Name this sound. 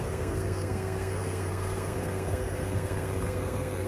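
tractor engine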